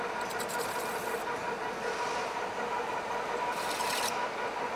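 Metal lathe running with its chuck spinning: a steady mechanical hum with a constant whine. Two brief hissing scrapes come in, one about half a second in and one near four seconds.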